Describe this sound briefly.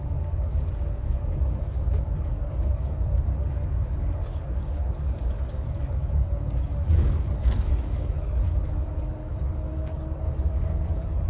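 Inside a highway coach on the move: a steady low engine and road rumble.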